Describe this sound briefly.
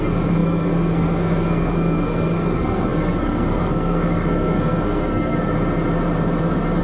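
Steady drone of a Piper M600's single turboprop engine and propeller with rushing air, heard inside the cockpit on final approach.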